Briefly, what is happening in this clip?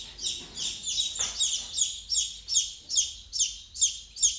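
A brood of country (native) chicken chicks peeping.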